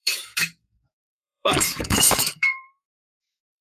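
Screw cap of a glass bottle of Johnnie Walker Red Label blended scotch being twisted open, with a short scrape of the cap. About two and a half seconds in there is a glassy clink that rings briefly.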